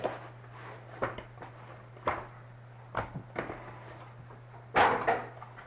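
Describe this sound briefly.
Hands opening and handling a cardboard box of 2014 Absolute Football trading-card packs: a string of knocks and taps.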